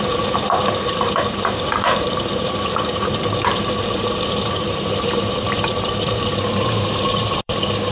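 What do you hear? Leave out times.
Raw mutton pieces being added to hot oil and fried onion masala in a clay pot on low heat: a soft steady sizzle with about a dozen scattered sharp clacks as pieces and the spoon go in.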